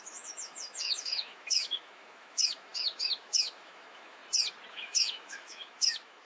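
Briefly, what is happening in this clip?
Orange-breasted sunbird calling.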